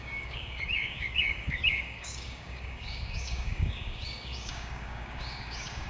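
Small birds calling in high, repeated arching chirps over a low steady rumble outdoors, with a couple of soft thumps.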